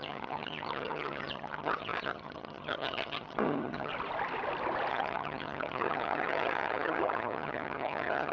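Water splashing and churning, with harsh, squealing cries from a monkey being hauled out of the water.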